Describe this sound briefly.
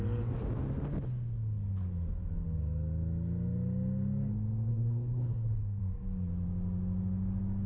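Car engine heard from inside the cabin, running under load, its pitch climbing and dropping through gear changes.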